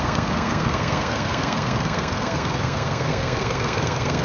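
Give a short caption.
Steady engine noise of motor vehicles running, with little change in level.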